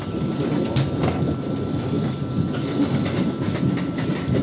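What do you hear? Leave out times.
Running noise of a Lastochka (Siemens Desiro RUS) electric train heard from inside the carriage: a steady rumble of wheels on rail with a faint steady whine.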